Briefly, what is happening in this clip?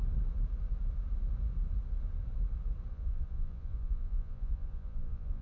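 Loud, continuous low rumble with hiss above it, its level fluttering rapidly and never pausing.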